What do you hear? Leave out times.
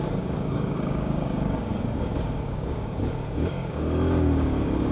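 Yamaha FZ-25's single-cylinder engine running as the bike rides through town at low speed, under steady wind and road rumble on the camera mounted on the bike.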